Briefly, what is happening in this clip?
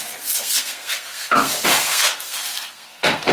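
Hands rubbing and shifting a long cardboard packaging tube as it is tilted upright.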